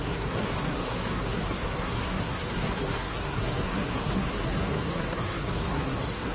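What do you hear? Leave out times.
Steady hiss of noise like rain.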